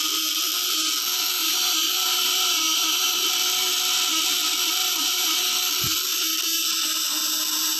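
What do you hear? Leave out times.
Homemade platina (contact-breaker points) fish-stunner inverter running on 24 V from two batteries, its vibrating points buzzing steadily while lighting an incandescent bulb load.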